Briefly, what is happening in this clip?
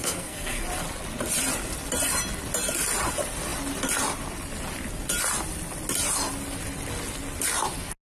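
Metal spatula stirring and scraping ash gourd curry around a metal wok, in irregular strokes over a steady sizzle of frying in ghee.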